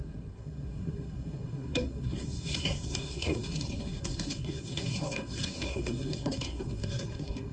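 Chopsticks stirring a seasoning liquid of soy sauce, mirin, sake, sugar and water in a bowl: faint clinks and taps of the chopsticks against the bowl, beginning with a single click a little over one and a half seconds in and going on for several seconds.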